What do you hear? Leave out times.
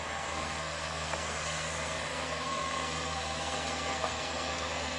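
Kubota farm tractor's diesel engine running steadily while pulling a rear rotary tiller fitted with a ridger through the soil.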